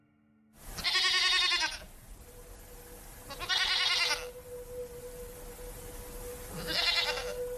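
A goat bleating three times, each bleat about a second long with a quavering tremble. The first starts about a second in. A faint steady hum runs underneath.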